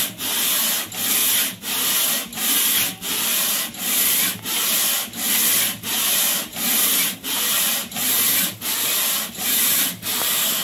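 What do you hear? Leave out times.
Aluminium 2TR cylinder head being rubbed back and forth by hand on 60-grit sandpaper over a flat glass plate, lapping the gasket face flat.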